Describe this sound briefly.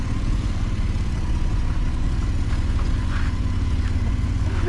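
Toyota LandCruiser 80 Series 4.5-litre straight-six engine running steadily at low revs as the vehicle crawls slowly over a rough, rutted dirt track.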